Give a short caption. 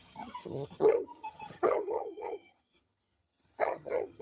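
Recorded dog crying played through a portable Bluetooth speaker, in falling whimpering whines.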